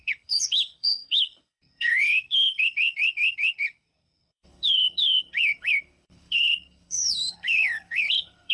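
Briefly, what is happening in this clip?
Orange-headed thrush (anis merah) singing.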